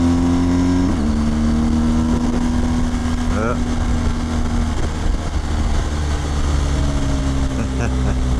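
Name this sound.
motorcycle engine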